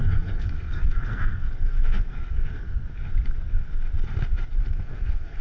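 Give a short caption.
Mountain bike ridden over a rough trail: a continuous rumble of tyres and wind buffeting the microphone.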